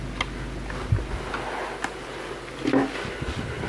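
A few faint clicks and taps as a laptop DDR3 RAM module is pressed down into its slot's retaining clips, the strongest one about three seconds in, over near-silent room tone.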